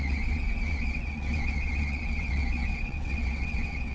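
Rover SD1 V8 running with its fan belt screaming, a steady high squeal over the low engine note, which fades out just before the end. The belt is slipping on the pulleys: the owner puts it down to the alternator now being under load, and the belt still needs adjusting.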